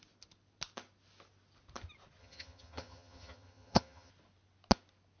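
Small handling clicks and knocks as a microphone and headphones are set up. Then a sharp test-pulse click comes twice, a second apart, near the end: a pulse played through a headphone driver into an AKG D12 dynamic microphone.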